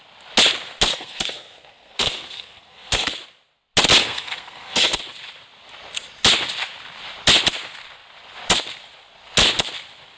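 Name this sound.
rifle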